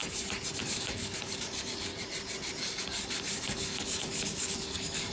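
Side of an oil pastel stick rubbed back and forth over paper, a faint scratchy rubbing made of short strokes a few times a second.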